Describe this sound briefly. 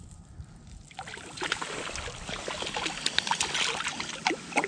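A hooked trout splashing and thrashing at the water's surface as it is drawn in on a fly line.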